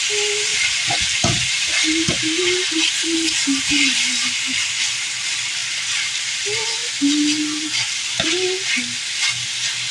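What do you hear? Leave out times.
Chicken breast pieces and sliced onion sizzling in butter in a frying pan as they brown, stirred with a utensil that clicks and scrapes against the pan.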